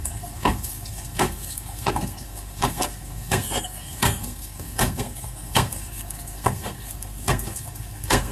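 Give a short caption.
Kitchen knife chopping banana on a plastic cutting board: sharp knocks of the blade striking the board.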